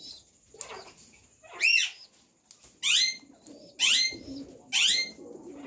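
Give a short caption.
Alexandrine parakeets screeching.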